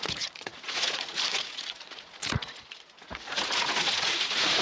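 Walnut branches cracking and snapping, with one sharp loud crack about halfway through, then a long rush of twigs and leaves as the limb crashes down through the crown, breaking smaller branches on the way.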